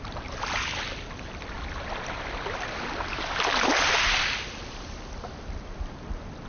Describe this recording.
Waves and tides, Small beach, Zoom H6 + Rode NT4